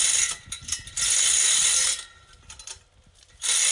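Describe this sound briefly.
Manual chain hoist (palan) being hauled by hand.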